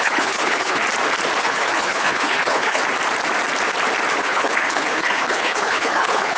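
A crowd of supporters applauding steadily, many hands clapping at once with no letting up.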